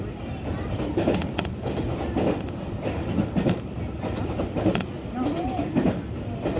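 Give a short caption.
Train running at speed, heard from inside a passenger car.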